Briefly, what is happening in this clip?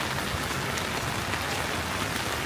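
Steady rain falling, with a faint low rumble underneath that comes and goes.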